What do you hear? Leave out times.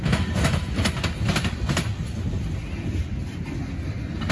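Freight train of covered hopper cars rolling slowly by in a switching move, with a steady low rumble from the wheels.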